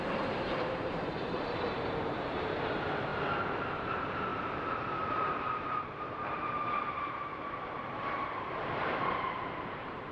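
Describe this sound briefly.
Jet engines of a Boeing 777 twin-jet airliner passing the runway.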